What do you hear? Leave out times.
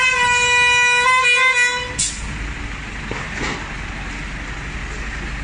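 Fire engine siren wailing, its pitch rising and falling slowly over a steady horn-like tone.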